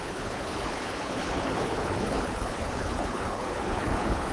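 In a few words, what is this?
ocean waves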